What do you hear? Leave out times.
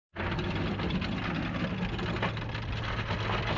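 Sailboat motoring under its engine.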